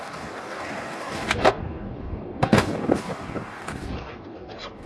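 Skateboard wheels rolling on concrete, with sharp clacks of the board popping and landing about one and a half seconds in and again near three seconds, then lighter clicks.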